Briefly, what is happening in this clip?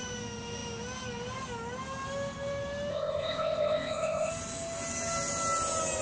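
Twin 70 mm electric ducted fans of a Freewing Su-35 RC jet whining in flight. The pitch wavers and dips with the throttle.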